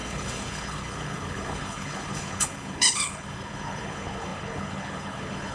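A steady low rumble, with one short high-pitched squeak a little over two and a half seconds in, just after a faint click.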